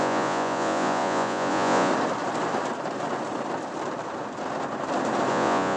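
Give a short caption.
Heavy rain pouring onto a pickup truck's roof and windshield, heard from inside the cab. It is a steady rush that swells and eases in slow waves as the wind gusts.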